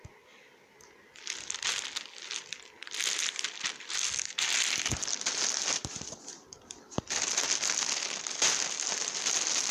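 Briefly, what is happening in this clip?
Plastic wrapping crinkling and rustling as a plush toy is unwrapped.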